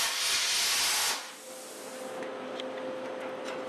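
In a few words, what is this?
plasma cutter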